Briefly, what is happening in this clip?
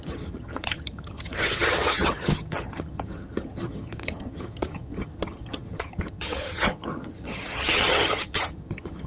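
Close-miked chewing of a giant macaron, soft wet mouth clicks throughout, with louder crunching bites now and then.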